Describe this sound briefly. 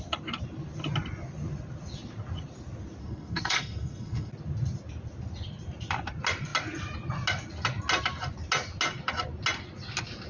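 Socket wrench and hand tools on the intercooler's mounting bolts: a series of sharp metallic clicks and clinks.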